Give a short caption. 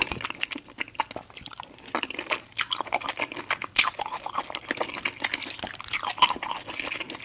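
Close-miked wet chewing of creamy white-sauce pasta with shrimp: sticky, clicking mouth sounds.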